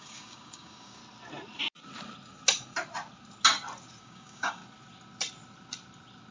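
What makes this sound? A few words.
palm fruit bunches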